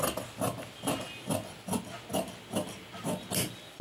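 Large tailoring scissors snipping through net fabric in a steady run of cuts, about two and a half a second, with a sharper click near the end.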